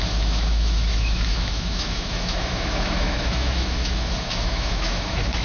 Luye Station, Luye Township - Quiet little station
Quiet little station, At the station, Traffic Sound
Taitung County, Taiwan, 7 September, ~09:00